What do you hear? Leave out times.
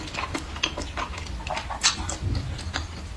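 Close-up eating sounds: slurping vermicelli noodles and chewing braised pork ribs, with many short, irregular wet smacks and clicks of the mouth, over a faint steady low hum.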